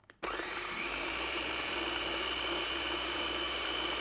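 Small electric food processor switched on about half a second in, its motor spinning up with a brief rising whine and then running at a steady high whine as it blends gelled blueberry confit into a smooth purée.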